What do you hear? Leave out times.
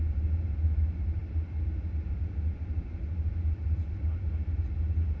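Steady low rumble of a Boeing 737-800 flight deck on final approach, a mix of airflow and engine noise heard from inside the cockpit.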